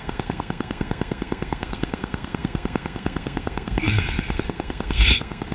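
Rapid, even ticking at about ten a second, with two short splashes of water against a camera held at the water's surface, about three and a half and four and a half seconds in, the second louder.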